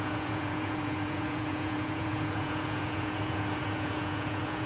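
Induction cooker running while it heats a stainless steel mug of water: the steady whir of its cooling fan with a steady electrical hum.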